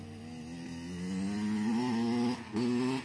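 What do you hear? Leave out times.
Small two-stroke dirt bike engine revving, climbing in pitch and getting louder as the bike nears.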